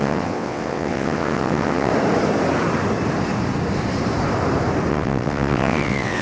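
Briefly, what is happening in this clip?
AV-8B Harrier's Rolls-Royce Pegasus jet engine at full power, a steady dense roar from its lift jets while the jet hovers.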